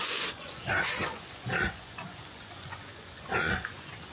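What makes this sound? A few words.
dog eating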